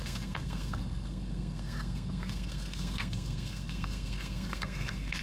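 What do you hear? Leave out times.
Origami paper being handled and creased by hand: scattered short paper rustles and crinkles.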